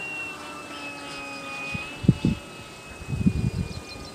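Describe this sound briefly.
Distant RC model plane's motor: a thin, steady high whine that drifts slightly in pitch as the plane flies.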